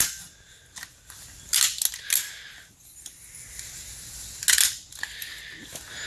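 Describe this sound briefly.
Ratchet straps being cranked to compress a golf cart strut's coil spring.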